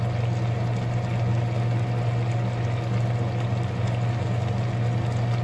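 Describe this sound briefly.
A stew simmering in a stainless steel pot, stirred now and then with a wooden spoon, with a few faint clicks. Under it runs a steady low hum with a thin high tone.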